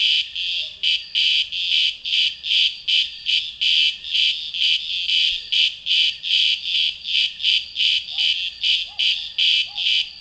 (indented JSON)
{
  "title": "Parque Natural Municipal Montanhas de Teresópolis, Petrópolis - RJ, Brasil - Cicadas",
  "date": "2014-12-22 19:00:00",
  "description": "Cicadas singing in a summer afternoon",
  "latitude": "-22.36",
  "longitude": "-42.96",
  "altitude": "920",
  "timezone": "America/Sao_Paulo"
}